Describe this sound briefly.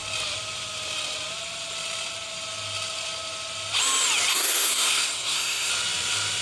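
Bosch GSR 18V-60 FC brushless drill-driver running free with its chuck spinning, a steady motor whine.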